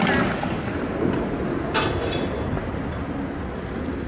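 Two bangs: a loud blast at the start that dies away over about half a second, then a sharper, quieter crack about two seconds later, over a low rumble.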